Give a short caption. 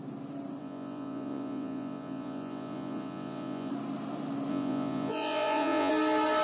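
WDP4B diesel-electric locomotive approaching, its engine drone growing slowly louder.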